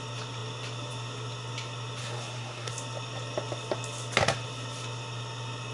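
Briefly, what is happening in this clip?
A plastic project box set down on a tabletop: a few light clicks.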